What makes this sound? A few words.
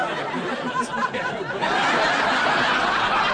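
laughter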